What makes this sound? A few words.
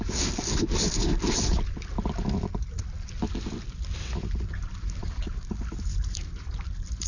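wind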